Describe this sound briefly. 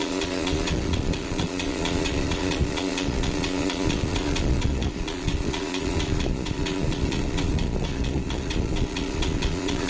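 Portable milking machine's electric vacuum pump running steadily with a constant hum and a regular ticking, its teat cups on a cow's udder, so the machine is under vacuum and milking.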